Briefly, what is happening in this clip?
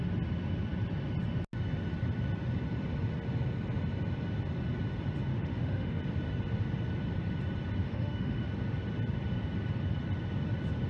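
Steady jet airliner cabin noise in flight, engines and rushing air heard from a seat over the wing, with a constant high whine over a low rumble.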